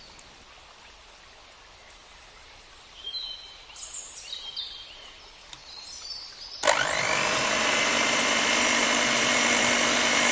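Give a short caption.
Electric hand mixer whipping cream in a glass bowl.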